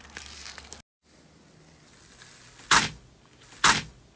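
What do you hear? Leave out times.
Small slime-filled stress balls squeezed in the fingers, giving repeated crackling, crunching bursts.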